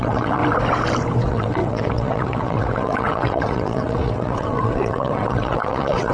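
Paddle strokes through the water beside an inflatable paddleboard: irregular splashing and dripping with a few sharp knocks, the loudest a little after five and a half seconds in, over a low steady hum.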